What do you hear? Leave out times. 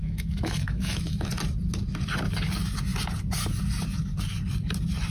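Clear plastic cash envelopes and prop paper bills being handled.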